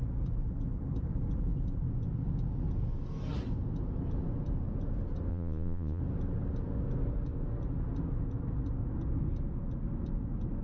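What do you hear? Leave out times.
Steady low rumble of a 2018 Honda CR-V Turbo Prestige on the move at about 60 to 75 km/h, mostly road and tyre noise with its engine underneath.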